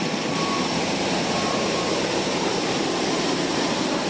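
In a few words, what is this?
jet airliner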